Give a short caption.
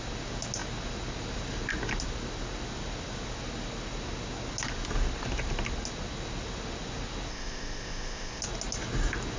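Irregular clicks of a computer keyboard and mouse, scattered a few at a time, over a steady background hiss and low hum.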